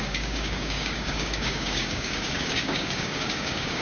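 Heavy rain pouring down in a hailstorm, with many sharp clicks of hailstones striking hard surfaces. A low rumble sits under it for about the first two seconds.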